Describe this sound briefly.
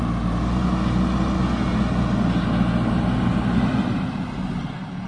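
JCB 3DX backhoe loader's diesel engine running under load as it pushes soil with its front bucket, the revs rising and falling a few times.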